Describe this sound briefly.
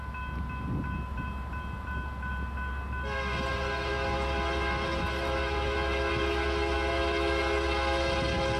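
Union Pacific SD70M's older Nathan K3HA three-chime air horn sounding the long, long, short, long grade-crossing signal.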